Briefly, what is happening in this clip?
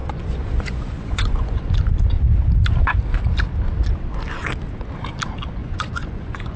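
Close mouth sounds of eating a soft, ripe mango: biting into and sucking the flesh.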